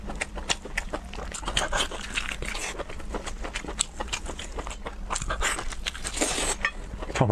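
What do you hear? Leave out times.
Close-miked eating sounds: wet chewing, lip smacking and slurping on a glazed braised joint of meat on the bone, with the meat and skin being torn apart by hand and plastic gloves crinkling. A dense run of small clicks and crackles throughout, with no pauses.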